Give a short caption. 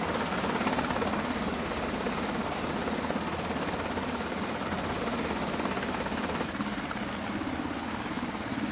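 Coast Guard MH-60 Jayhawk helicopter running on a ship's flight deck.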